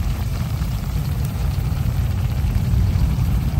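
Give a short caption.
Creamy pasta sauce sizzling and bubbling in a frying pan on a gas stove: a steady crackling hiss with a low rumble underneath.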